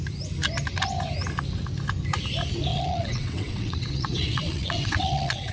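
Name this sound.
dove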